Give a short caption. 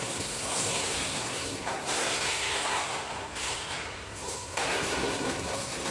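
Automatic cup flow-wrapping packing machine running.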